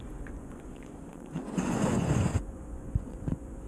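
A small dog scuffling on a tiled floor right beside the microphone: a scraping rustle about a second long that stops abruptly, then two short clicks.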